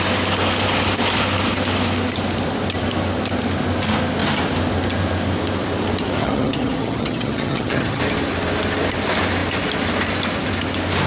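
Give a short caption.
Excavator diesel engine running steadily while rock and sand are loaded into a dump truck.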